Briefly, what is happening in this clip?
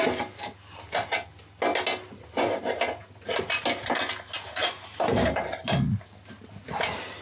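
Wrenches working on a motorcycle's front axle nuts: irregular metallic clicks and clanks of tools against metal.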